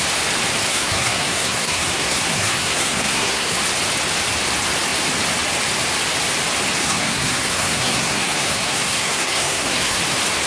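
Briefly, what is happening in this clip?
Steady, heavy rain pouring down, an even wash of sound.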